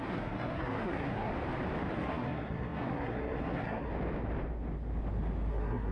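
Wind rushing over the microphone of a car-mounted GoPro HERO3+ Black, mixed with road rumble from the moving car. A deep rumble grows stronger about two and a half seconds in.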